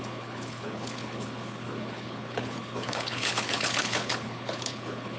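Light clicking and tapping of kitchen utensils, a few taps about a second in and a quick run of sharp clicks from about three to four and a half seconds, over a steady low hum.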